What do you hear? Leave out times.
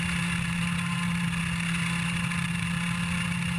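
IAME Leopard 125cc single-cylinder two-stroke kart engine running hard near 10,000 rpm, heard from on board the kart. Its pitch creeps up slightly.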